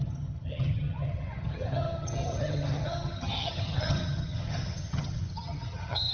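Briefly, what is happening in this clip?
Basketball bouncing and thudding on a hardwood gym floor during play, with players and spectators calling and shouting, all echoing in a large gymnasium.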